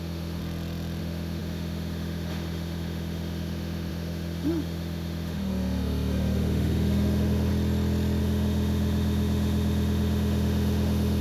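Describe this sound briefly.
Steady, engine-like motor hum.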